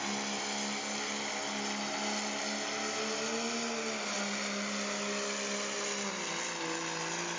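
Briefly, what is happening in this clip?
Dodge Ram's Cummins inline-six turbodiesel pulling a weight-transfer sled at full load.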